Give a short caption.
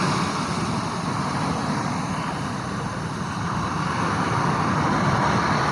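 Ocean-surf recording playing from a Housbay white noise machine's speaker.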